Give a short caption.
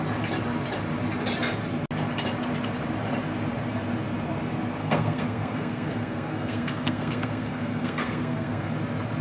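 Street-food kitchen cooking sounds: a steady low hum, likely a gas burner or exhaust fan, under a hiss of frying. Short clinks of metal utensils come here and there.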